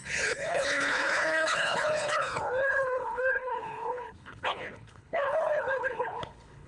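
Dog yelping, then giving long wavering howls twice, alarmed at the toy tiger attacking it.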